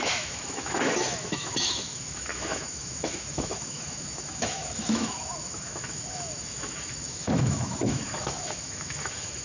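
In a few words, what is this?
fruit bunches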